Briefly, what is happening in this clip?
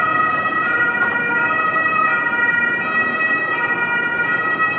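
Two-tone siren of an emergency vehicle, its note switching back and forth between two pitches over distant city noise.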